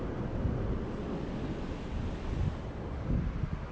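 Wind rumbling in gusts on the microphone over a steady rush of air and sea, on the open deck of a cruise ship under way.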